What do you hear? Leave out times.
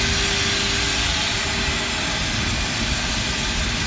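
Water-tube steam boiler plant running, its burner, fans and steam lines giving a steady roar and hiss with a constant low hum.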